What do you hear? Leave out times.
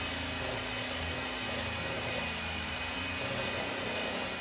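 Electric hand mixer running at a steady speed, its beaters working flour into a soft batter in a glass bowl, with a constant whine over the motor noise.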